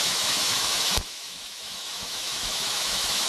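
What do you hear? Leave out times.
Small waterfall pouring into a rocky pool: a steady rush of falling water.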